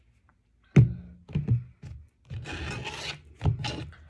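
Tarot cards being shuffled by hand, the cards rustling as they slide against one another, with a sharp knock about a second in and another near the end.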